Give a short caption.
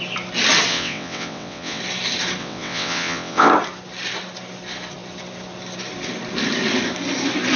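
Light laser-cut balsa and plywood model-kit parts clicking and rattling as they are handled and fitted on a workbench.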